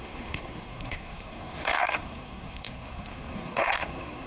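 Hard white plastic model-kit sprue, with the parts still attached, clicking and rattling as it is handled. There are a few light ticks and two short, louder rattles, about one and a half seconds in and about three and a half seconds in.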